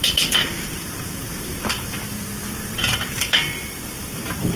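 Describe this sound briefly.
Scattered sharp clicks and knocks from hands pulling a plastic bag off marinated whole chickens and lifting one out among dishes on a table.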